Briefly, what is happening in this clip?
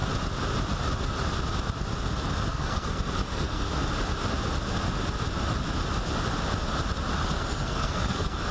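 Steady wind rushing over the microphone of a vehicle travelling at road speed, with engine and tyre noise underneath, unchanging throughout.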